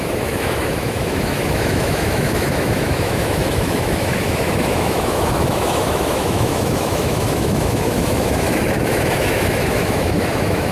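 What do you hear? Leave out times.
Waves breaking and washing up a sandy beach, with steady wind buffeting the microphone.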